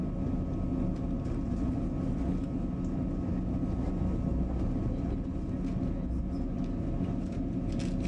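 Passenger-cabin noise of a Slovenian Railways Stadler FLIRT electric multiple unit running at steady speed: a constant rumble of wheels on track under a steady hum of unchanging pitch, with a few short clicks about seven and a half seconds in.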